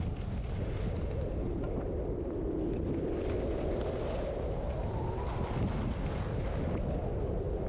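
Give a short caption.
Wind buffeting the microphone during a ski descent, a steady low rumble.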